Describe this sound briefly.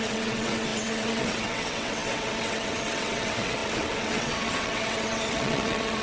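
Hydraulic cardboard baler running.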